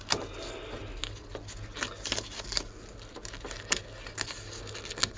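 Duct tape being handled and pressed down onto a boat hull by nitrile-gloved hands: scattered crinkles and small clicks over a low steady hum.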